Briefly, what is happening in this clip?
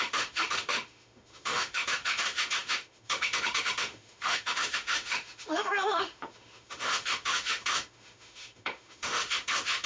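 Veritas block plane cutting a chamfer along the edge of a pine board: repeated bursts of quick shaving strokes with short pauses between them.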